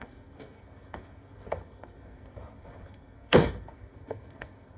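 Hollow plastic spare wheel of a kids' electric ride-on jeep knocking and clicking against the jeep's plastic body as it is pushed into place, with one loud knock about three and a half seconds in.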